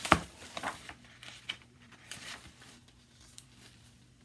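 A hardcover picture book being handled and its page turned: a sharp knock just after the start, then a few soft clicks and paper rustles that fade to faint handling noise.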